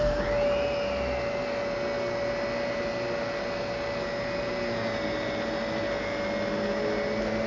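Zero G F3D vacuum cleaner running on carpet, a steady motor whine over the rush of suction.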